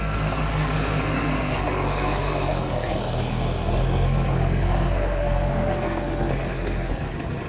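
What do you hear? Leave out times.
Small narrow-gauge diesel locomotive, the RHDR's J.B. Snell, running past while hauling a coach and a train of flat wagons.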